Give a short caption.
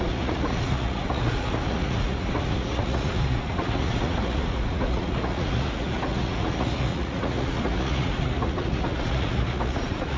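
Container freight train passing close by: the steady, loud rolling noise of its flatcar wheels on the rails.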